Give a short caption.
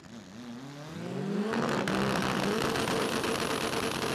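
High-revving Honda drag-race engines launching hard down a quarter-mile strip. Each run rises in pitch through several gear changes. Three or four runs come one after another, separated by brief quieter gaps.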